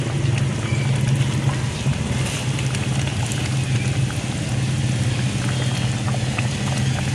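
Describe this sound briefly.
A steady low hum like a running engine, unchanging throughout.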